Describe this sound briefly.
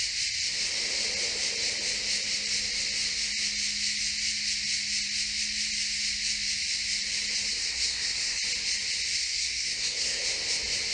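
Steady, high-pitched insect chirring with a fast pulse.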